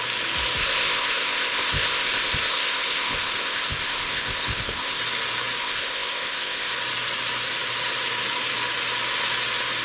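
Sausage, red onion and garlic sizzling as they brown in a Dutch oven: a steady frying hiss.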